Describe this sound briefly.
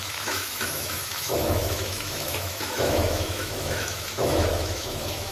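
Sliced onions and green chillies frying in hot oil in a steel kadhai: a steady, rain-like sizzle.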